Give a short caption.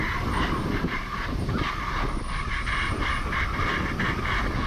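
A bicycle riding on its back wheel along an asphalt street: wind rushing over the camera microphone with tyre rumble, a steady whir and light rattles from the bike.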